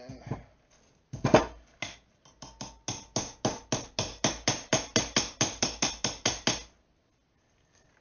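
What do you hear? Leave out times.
Small hammer tapping copper pipe-union soft jaw covers down onto the steel jaws of a three-jaw lathe chuck, seating them tight.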